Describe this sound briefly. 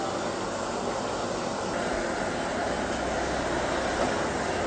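Butane gas torch flame hissing steadily as it sears sea urchins in a wire grill basket.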